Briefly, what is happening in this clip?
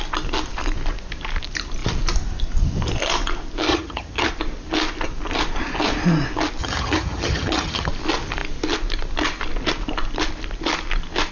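A person chewing crisp food right at the microphone.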